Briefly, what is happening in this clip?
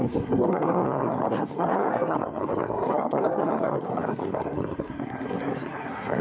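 Wind buffeting the microphone in a loud, uneven rush, with scattered knocks and bumps as suitcases are lifted and loaded into a car boot.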